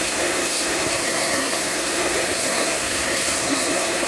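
Corded electric dog-grooming clippers running steadily while shaving a dog's leg coat, a constant buzzing hum over an even hiss.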